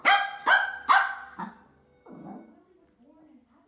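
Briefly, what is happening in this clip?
Small fluffy puppy barking.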